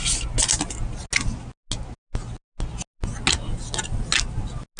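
Trading cards being flipped through one at a time: soft, scattered clicks and slides of card stock, with short quiet gaps between them.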